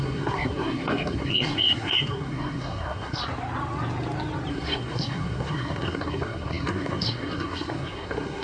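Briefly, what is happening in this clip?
Ducklings peeping: a steady stream of short, high, falling chirps.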